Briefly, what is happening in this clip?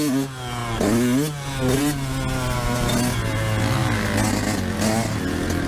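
Yamaha YZ125's 125cc two-stroke single-cylinder engine ridden hard, its pitch climbing and falling over and over with the throttle.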